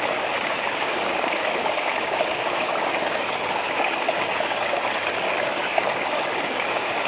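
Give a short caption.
Small woodland stream falling in thin cascades over rocks, with a steady splashing and trickling rush that never lets up.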